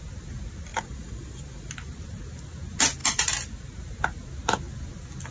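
Small sharp clicks and taps from fingers handling a BlackBerry Q10's tiny internal parts and screws: a quick cluster of clicks about three seconds in, then two single clicks.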